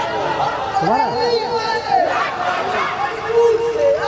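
Men's voices talking over one another close to the stage microphone: loud, unintelligible chatter rather than recitation.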